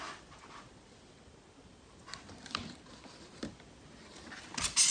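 Cardboard box and foam packing being handled: scattered light taps and rustles, then a louder rustle of cardboard near the end.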